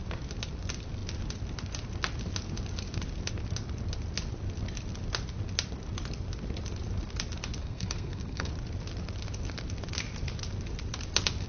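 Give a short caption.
Wood fire crackling: irregular sharp pops and snaps over a steady low rumble.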